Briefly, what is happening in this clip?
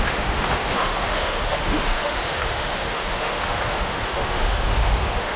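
Shallow, rocky creek riffle, water rushing and burbling steadily over stones.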